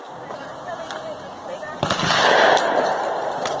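A single black-powder shotgun shot about halfway through: a sharp crack followed by a long noisy tail of about a second and a half.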